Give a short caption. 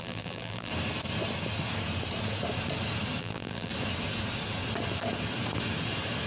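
Steady hiss of lit gas stove burners.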